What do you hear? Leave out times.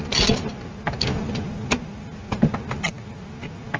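Scattered small clicks and taps of the plastic parts of a Hakko FR301 desoldering gun being handled and fitted together on a workbench.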